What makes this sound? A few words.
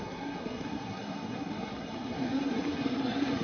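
diesel engine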